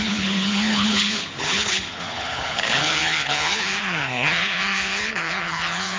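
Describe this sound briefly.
Pro Circuit-tuned 2020 Yamaha YZ125 two-stroke motocross engine being ridden.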